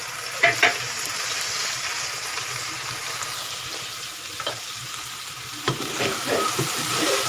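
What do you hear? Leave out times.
Sliced eggplant frying in a wok, a steady sizzle.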